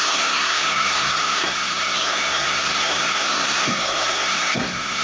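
Steady rushing, fan-like noise with a faint high whine running through it, and a single click about four and a half seconds in.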